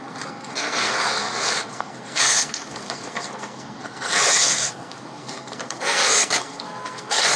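A stainless-steel fixed-blade knife, a Cold Steel Pendleton Light Hunter, slicing through a hand-held sheet of paper in about five separate strokes, each a short papery swish: a paper-cutting test of the factory edge's sharpness.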